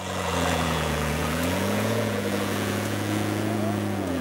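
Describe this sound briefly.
A car engine idling steadily, its pitch dipping briefly and recovering a few times.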